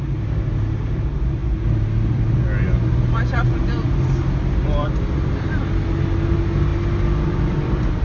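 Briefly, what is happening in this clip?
Rental car's engine and road noise heard from inside the cabin while it is driven hard on a winding road, the engine pitch rising and falling with acceleration and gear changes.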